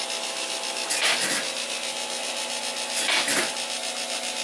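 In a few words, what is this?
model train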